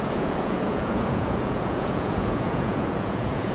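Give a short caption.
A rocky mountain river rushing over stones.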